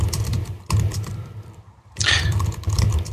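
Typing on a computer keyboard: a quick run of key clicks, a short pause a little after one and a half seconds in, then more keystrokes.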